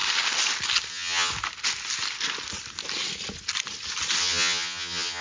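Footsteps through dry fallen leaves: an irregular run of crackling, crunching steps.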